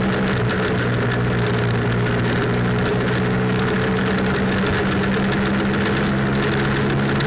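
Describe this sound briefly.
BMW F800 GS parallel-twin engine running at a steady cruising speed, its drone held at an even pitch, over a constant rush of wind and road noise.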